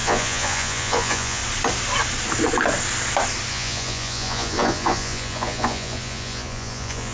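Shrimp sizzling in hot olive oil in a metal sauté pan as they are flipped with a metal spatula: a steady frying sizzle with scattered sharp clicks and scrapes of the spatula against the pan. The spatula strokes stop about five and a half seconds in, and the sizzle carries on alone.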